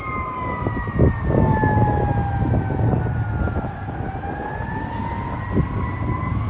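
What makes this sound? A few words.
siren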